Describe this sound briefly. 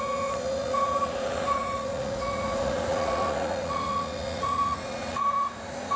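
Scorpion truck-mounted crash attenuator being hydraulically raised to its stowed upright position.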